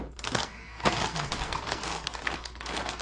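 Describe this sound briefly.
Clear plastic kit-part bags crinkling and rustling as they are handled, one of them holding the truck's wheels and tires.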